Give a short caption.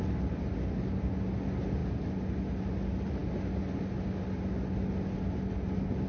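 Steady drone of a car cruising on a highway, heard from inside the cabin: tyre and road noise with a low engine hum.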